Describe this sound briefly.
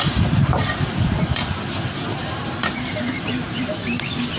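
A cleaver chopping on a thick wooden chopping board, cutting herbs and star gooseberries.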